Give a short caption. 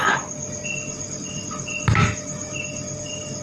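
Fried rice sizzling in a hot pan while it is stirred and tossed with a spatula, a dense hiss with many small scraping clicks.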